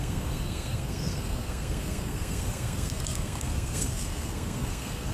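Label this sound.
outdoor ambience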